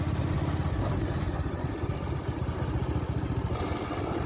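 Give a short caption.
A motorcycle engine running steadily while riding.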